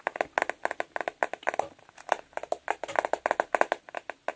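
Fingernails tapping on the back of a plastic Tangle Teezer hairbrush: quick runs of light clicks, several a second, with a short pause about one and a half seconds in.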